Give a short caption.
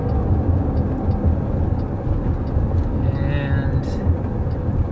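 Cabin road noise of a Chrysler Pacifica minivan driving at road speed: a steady low rumble of tyres and drivetrain.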